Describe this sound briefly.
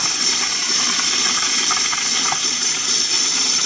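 DeLonghi EC220 espresso machine's steam wand, fitted with a thick plastic frothing tip, hissing steadily with small crackles as it steams and froths milk in a mug.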